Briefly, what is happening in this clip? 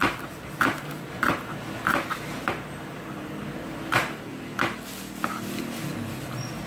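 Chef's knife slicing green bird's-eye chillies on a plastic cutting board.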